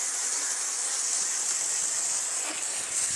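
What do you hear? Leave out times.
Garden-hose spray wand hissing steadily as it jets water onto the condenser coil fins, rinsing the dirt out.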